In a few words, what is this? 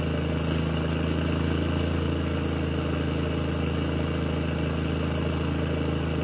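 engine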